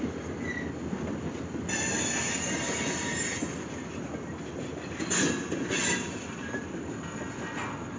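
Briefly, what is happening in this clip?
Diesel freight locomotive's air horn sounding a chord for a grade crossing.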